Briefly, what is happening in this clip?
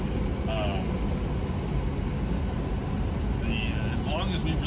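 Steady low drone of a semi-truck's engine and tyres heard inside the cab while driving, with a man talking over it throughout.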